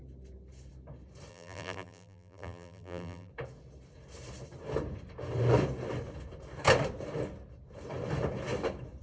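Irregular rubbing, scraping and knocking sounds in bursts, with a sharp knock about six and a half seconds in.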